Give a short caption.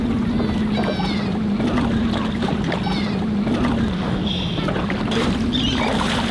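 Outboard motor of a small inflatable boat idling with a steady low hum, over the wash of the sea.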